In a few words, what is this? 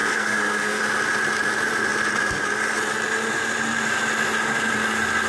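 blender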